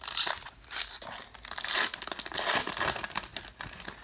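Foil wrapper of a baseball trading-card pack crinkling as it is handled and torn open by hand, in several irregular bursts, the loudest about two seconds and nearly three seconds in.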